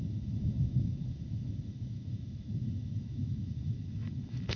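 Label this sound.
thunder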